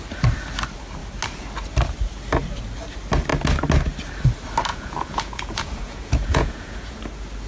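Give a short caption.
Scattered light clicks and taps of stamping tools (clear stamps, an acrylic block and an ink pad) handled on a card-making platform while stamping.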